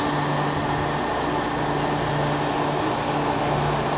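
Steady machine hum over a constant hiss, with a low drone that fades in and out every second or so.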